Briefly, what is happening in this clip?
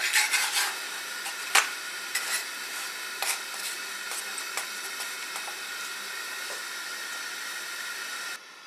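Steady hiss.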